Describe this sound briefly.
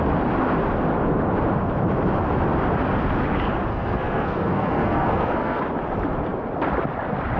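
Seawater rushing and splashing around a surfboard as it is paddled through choppy water, heard close to the microphone as a steady, dense rumbling noise.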